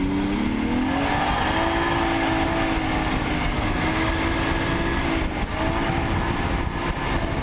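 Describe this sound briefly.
Nissan Cefiro A31's RB26DETT twin-turbo straight-six revving hard while the car drifts, with tyres squealing.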